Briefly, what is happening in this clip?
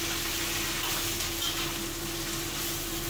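Water spinach sizzling as it is stir-fried in a wok.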